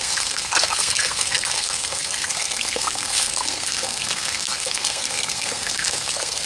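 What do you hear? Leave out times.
Shallow forest stream trickling and splashing steadily.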